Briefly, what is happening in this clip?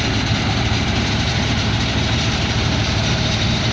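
New Holland Clayson M89 combine harvester running steadily while cutting a crop. Its engine hum mixes with the noise of the header and threshing machinery under load.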